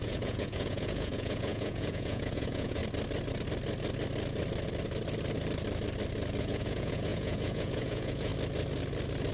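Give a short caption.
B-29's Wright R-3350 Cyclone 18-cylinder radial engine running on a test stand with its propeller turning.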